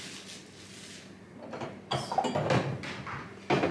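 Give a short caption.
A stainless steel milk frother jug and other kitchen items clinking and knocking on the stone countertop as they are handled and set down. There are several clusters of clatter.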